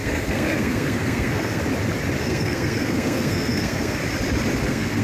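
Steady outdoor rushing noise of wind and water, with no distinct event. A faint thin high whine comes and goes over it.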